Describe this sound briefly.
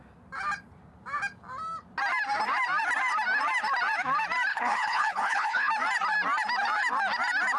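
A large flock of lesser Canada geese honking, many birds calling at once in a dense, continuous chorus as they circle and drop in close.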